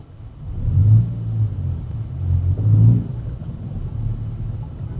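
Car engine and road noise heard from inside the cabin as it drives in traffic: a low hum that swells twice, about a second in and again around three seconds in.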